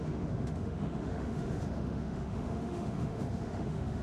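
A vehicle driving on a dirt road, heard from inside the cab: a steady low rumble of engine and tyres on gravel, with a faint steady whine.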